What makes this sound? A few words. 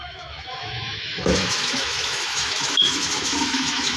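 toothbrush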